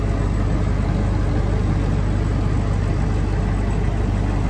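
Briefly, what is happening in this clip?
Humvee M1167's diesel V8 idling steadily, heard from inside the vehicle's cabin as a constant low hum.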